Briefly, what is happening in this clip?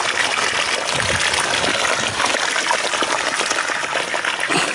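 Water pouring steadily from the open end of a PVC pipe and splashing into a shallow puddle: the continuous outflow of a siphon system drawing water from a river.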